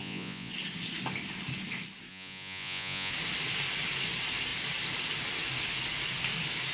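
Marbled beef schnitzels sizzling in hot oil in a frying pan: a steady frying hiss that grows louder about three seconds in, with a light click of a fork on the meat about a second in. A low hum from a range hood fan on its lowest setting runs underneath.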